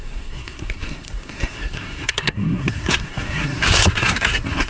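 Handling noise from a hand brushing against the camera and its microphone: a few sharp clicks, then a louder rubbing burst about four seconds in, over a steady low rumble.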